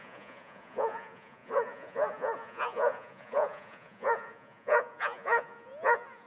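A dog barking over and over, starting about half a second in, at roughly two barks a second and coming faster near the end, over a steady hiss of dogs splashing through shallow river water.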